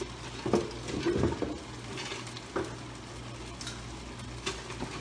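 Thin slices of marinated beef sizzling in hot oil in a frying pan, with a few light clicks and knocks scattered through.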